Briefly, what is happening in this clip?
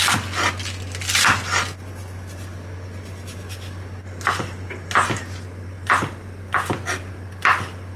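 Kitchen knife cutting on a bamboo cutting board.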